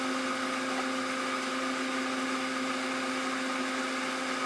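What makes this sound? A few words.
machine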